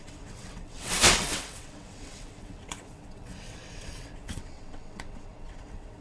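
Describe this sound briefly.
Plastic cards being slid by hand into the card slots of a leather wallet: faint rubbing and light clicks of card on leather.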